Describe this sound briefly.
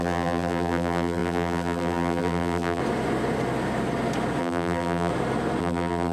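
Engine of an army duck (WWII DUKW amphibious truck) running steadily as it cruises on water: a constant drone with a few steady tones.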